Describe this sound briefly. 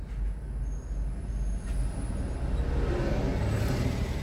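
Steady low rumble of road traffic.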